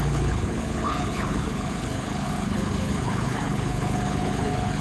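Engine of a small passenger motorboat running steadily as it approaches along the canal: a low, even drone. Faint voices sound in the background.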